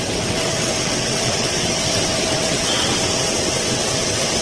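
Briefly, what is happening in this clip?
Steady rushing hum of air-conditioning plant machinery, with a constant mid-pitched tone running through it and a couple of faint clicks.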